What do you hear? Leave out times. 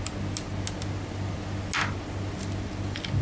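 Small clicks and crackles of thin plastic film being handled as the blue protective liner is peeled off a phone's adhesive frame gasket, with a few sharper clicks.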